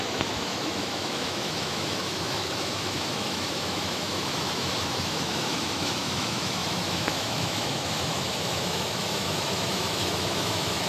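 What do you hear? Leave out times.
Mountain stream rushing over rocks and small cascades: a steady wash of running water.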